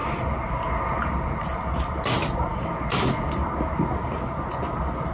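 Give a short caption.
Close-up mouth sounds of chewing a bite of fried chalupa.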